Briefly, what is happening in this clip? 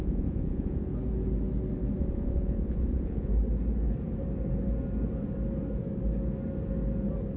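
Cabin noise inside an Airbus A320neo taxiing after landing: a steady low rumble from the ground roll and its Pratt & Whitney PW1100G geared turbofan engines at idle.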